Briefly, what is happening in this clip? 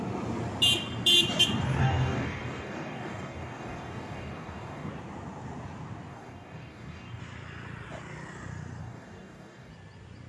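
Diesel Hino trucks passing on a steep mountain road.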